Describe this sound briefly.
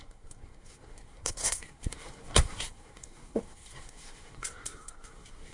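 Scattered clicks and light metallic clinks of AR-style 9mm carbine parts being handled and fitted together by hand on a table.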